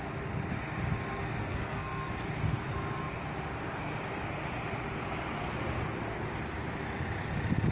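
Steady city traffic noise with a faint engine hum in it; from about seven and a half seconds in, wind rumbles on the microphone.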